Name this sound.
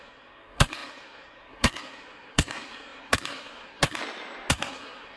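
rifle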